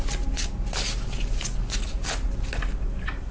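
A deck of tarot cards being shuffled by hand: a quick, irregular run of sharp card clicks and flicks, several a second.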